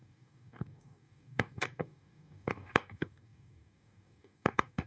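Loudspeaker driven by a TDA7388 amplifier board whose input is being touched by a finger: a faint low hum with irregular sharp clicks and crackles in small clusters. The amplifier stays very quiet even with the input touched.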